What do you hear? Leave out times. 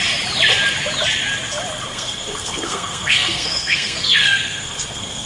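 Tropical forest ambience.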